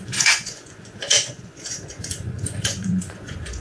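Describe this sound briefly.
Small metal parts, a spring and washer, clicking and tapping irregularly as they are fitted onto a throttle-linkage shaft of an outboard motor, with a few sharper clicks among lighter handling sounds.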